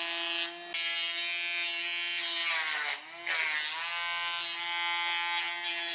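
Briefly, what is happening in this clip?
Handheld electric power tool with a high-speed motor running steadily with a high whine and a hiss from the cutting.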